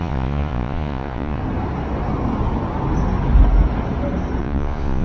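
Busy city-street ambience: a steady wash of traffic with low engine rumble. A brief low thump comes a little past the middle.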